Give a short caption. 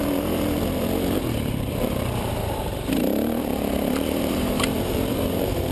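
2010 KTM 450 XC-W dirt bike's single-cylinder four-stroke engine running on a trail ride, its pitch rising and falling with the throttle.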